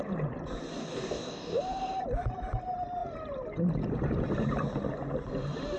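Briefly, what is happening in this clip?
Scuba breathing heard underwater: regulator hiss on the inhalations and gurgling exhaled bubbles.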